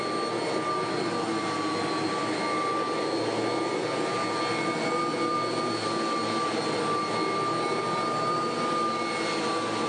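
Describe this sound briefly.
Kirby Heritage 2 upright vacuum cleaner switched on.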